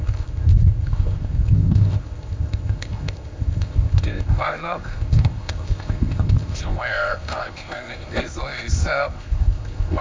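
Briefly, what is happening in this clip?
Wind buffeting the microphone in a steady, gusty low rumble, with occasional light clicks and knocks as split wood is set on a small campfire.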